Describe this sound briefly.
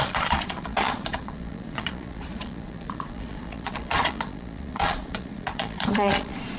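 Typing on a computer keyboard: irregular single keystrokes and short runs of clicks, with pauses between them.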